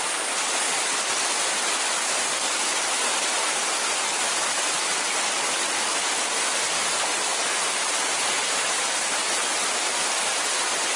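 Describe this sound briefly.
Steady rain, an even hiss that holds at one level throughout.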